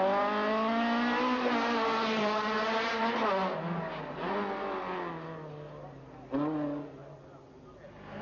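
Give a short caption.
Race car engines revving hard and dropping back again and again as the cars accelerate and brake through a tight slalom course.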